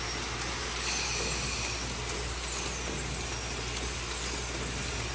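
Automated permanent-marker assembly machinery running: a steady low hum under a constant wash of mechanical noise, with faint light high-pitched ticks now and then.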